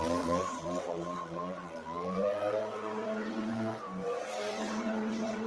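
Echo leaf blower running, coming on loud right at the start, its pitch wavering up and down as the throttle shifts.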